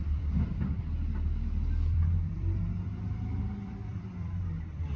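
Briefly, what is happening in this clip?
A motor vehicle's engine running with a deep, steady rumble.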